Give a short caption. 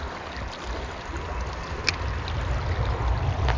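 Small shallow creek trickling and gurgling steadily over stones.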